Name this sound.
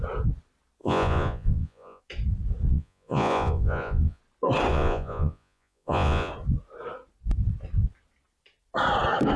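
breathing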